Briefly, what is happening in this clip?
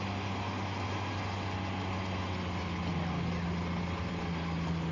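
Lifted Jeep Grand Cherokee's engine running at steady revs as it crawls through deep mud ruts.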